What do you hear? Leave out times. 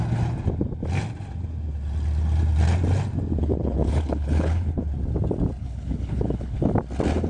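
Lifted monster truck's engine running, rising and falling in speed as it is revved.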